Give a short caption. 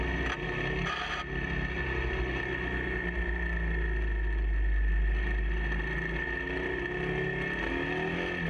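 Motorcycle engine running while riding a winding road, its pitch rising and falling through the curves, under heavy wind rumble on the microphone. A steady high whine sits over it throughout.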